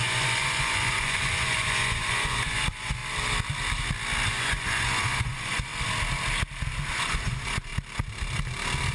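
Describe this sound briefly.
Modified 196cc Honda GX200-type single-cylinder four-stroke kart engine at racing speed, its pitch sweeping up and down several times as the kart accelerates and lifts off through the corners.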